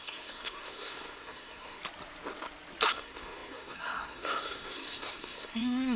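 A person eating spicy chicken: chewing, lip smacks and sharp breaths through pursed lips against the heat, the sharpest about two and a half seconds in, then a short hummed "mm" near the end.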